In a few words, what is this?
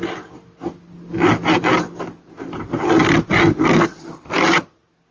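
scraping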